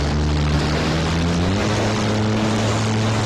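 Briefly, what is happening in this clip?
Loud wind rush on a camera riding a turning windmill sail.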